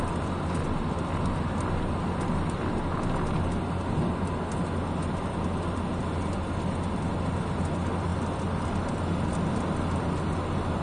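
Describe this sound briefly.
Steady road and wind noise of a moving car: a continuous low rumble with hiss, unchanging throughout.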